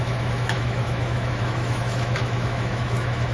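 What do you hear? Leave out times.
Steady low hum of a kitchen fan running, with a few light clicks of a spoon and pot lid against a metal saucepan.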